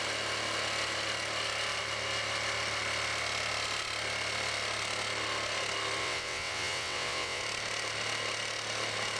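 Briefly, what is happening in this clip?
Reciprocating saw running steadily, its carbide-tipped blade sawing through a hardened steel file: a continuous harsh metal-on-metal cutting noise. The file is so hard that the blade's carbide teeth are chipping off as it cuts.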